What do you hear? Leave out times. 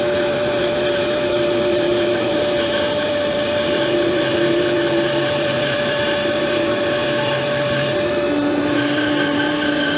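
Atika BS 205-2 benchtop bandsaw with a 250 W motor running under load, its blade cutting slowly through a 70 mm spruce block at full cutting height: a steady whine with shifting tones from the cut.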